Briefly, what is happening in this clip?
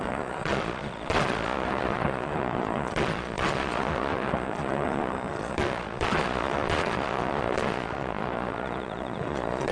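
Water-borne star mine fireworks display: shells bursting in quick succession.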